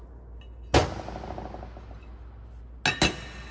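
Metal ceiling fan motor parts, the copper-wound stator and the housing, set down on a workbench: one loud clank with a short metallic ring about a second in, then two quick knocks a little after three seconds.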